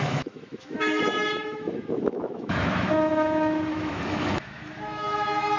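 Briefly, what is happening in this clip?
Air horns of GE U18C/U20C diesel locomotives (Indonesian CC 201 and CC 203 classes) sounding a string of blasts, each a chord of several steady tones, with abrupt changes from one blast to the next. Train running noise fills some of the gaps between blasts.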